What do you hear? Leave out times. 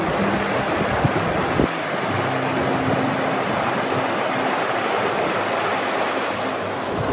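Mountain stream running steadily over rocks.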